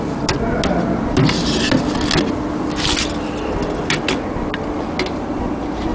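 Irregular sharp clicks and knocks from a glass clock dome and a steel tape measure being handled, with a couple of brief scrapes; the loudest knock comes about a second in.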